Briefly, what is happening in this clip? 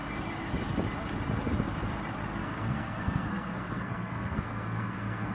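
1955 Buick Special's V8 engine running at low speed as the sedan pulls slowly away, a steady low engine note.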